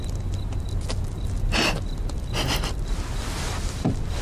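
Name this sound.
room tone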